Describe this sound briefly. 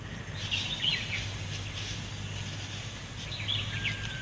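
Small birds chirping in short, scattered calls over a low steady hum, with a few brief rustles or clicks.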